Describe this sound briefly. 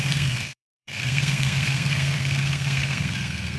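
Street traffic at an intersection: vehicle engines idling and running as a steady low hum, under the hiss of a splash-pad fountain's water jets.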